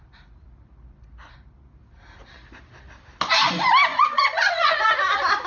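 A young woman sneezes sharply about three seconds in, then breaks into quick high-pitched giggling.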